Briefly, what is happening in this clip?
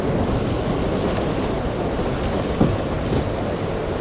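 Steady rush of choppy inlet water and surf, with wind on the microphone.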